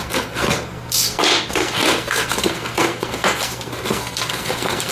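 A long cardboard box being opened and unpacked by hand: a quick, irregular run of tearing, scraping and rustling with sharp clicks and knocks.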